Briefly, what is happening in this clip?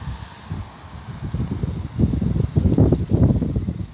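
Wind gusting across a smartphone's microphone.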